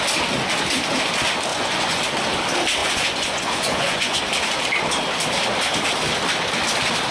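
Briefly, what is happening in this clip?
Hailstorm: hailstones pelting a roof and hard surfaces in a dense, steady clatter of countless small impacts.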